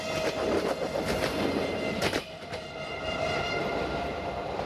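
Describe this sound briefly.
Siemens Desiro VT642 diesel railcar sounding one long, steady horn note as it approaches.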